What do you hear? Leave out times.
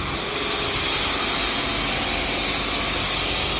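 Steady running noise of a 5-gallon barrel filling and capping machine line: a low motor hum under an even hiss.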